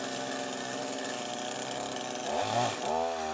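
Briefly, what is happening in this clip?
Two-stroke chainsaw starting: a few short broken bursts.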